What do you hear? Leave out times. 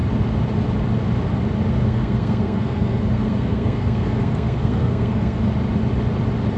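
Cooling fans of a running gaming PC (Cooler Master case fans, a Corsair liquid cooler and an MSI GTX 970 graphics card) running steadily: an even rush of air with a low, constant hum.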